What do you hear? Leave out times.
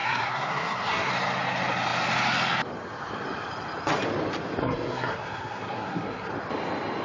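Combat field audio.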